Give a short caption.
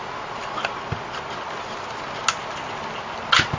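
Sharp clicks and knocks of 3 mm laser-cut MDF model parts being pressed into place and handled on a work table.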